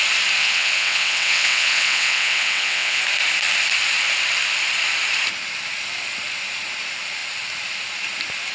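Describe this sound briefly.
Bread pakodi fritters deep-frying in hot oil in a kadhai.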